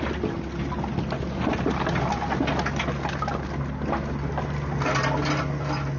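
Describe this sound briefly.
New Holland 50.2 mini excavator's diesel engine running steadily, while split firewood logs clatter and knock against one another in irregular bursts as the machine shifts the pile.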